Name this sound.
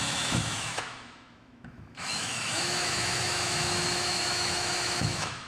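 drill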